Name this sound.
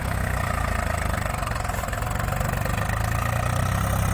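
backhoe loader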